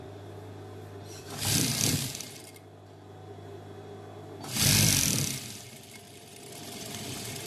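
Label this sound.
sewing machine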